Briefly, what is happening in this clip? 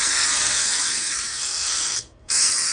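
Airbrush hissing steadily as it sprays a fine line of white paint with its nozzle cap off.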